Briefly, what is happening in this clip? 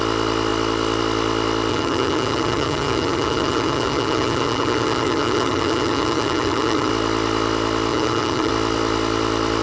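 Built-in 12-volt air compressor of a JFEGWO 6000A jump starter running steadily as it inflates a car tire, a constant motor hum.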